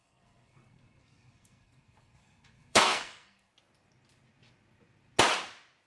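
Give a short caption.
.22LR semi-automatic target pistols fired by several shooters on neighbouring lanes.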